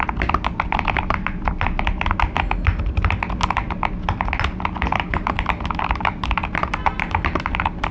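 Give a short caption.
Steady, fast typing on an Akko ACR67 acrylic-case mechanical keyboard with 67 g Zealios V2 tactile switches, lubed with 205g0 and filmed, on an FR4 plate with bubble wrap under the PCB and lubed, clipped stabilizers.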